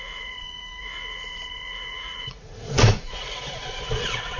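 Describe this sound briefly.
Micro-scale RC rock crawler.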